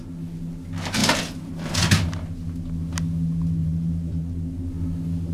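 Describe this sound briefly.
Steady low hum of a gondola cable-car cabin riding the cable.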